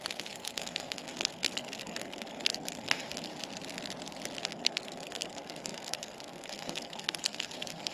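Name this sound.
campfire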